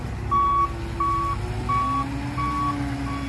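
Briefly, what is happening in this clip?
A heavy vehicle's reversing alarm beeps steadily at one pitch over a low engine rumble.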